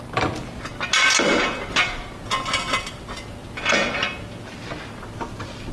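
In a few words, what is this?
floor jack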